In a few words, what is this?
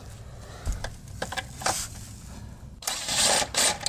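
cordless drill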